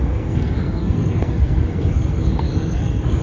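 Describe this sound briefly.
Shoreline ambience: a steady low rumble of wind and water.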